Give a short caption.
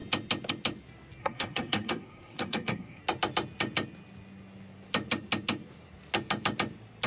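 Ratchet wrench clicking in short runs of several quick clicks, run after run with brief pauses, as it is swung back and forth to loosen a bolt.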